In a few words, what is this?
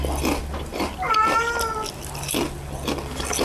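chewing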